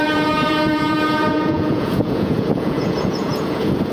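Train horn sounding one long steady note that cuts off about two seconds in, over the rumble and clatter of the moving passenger train. After that only the train's running noise remains.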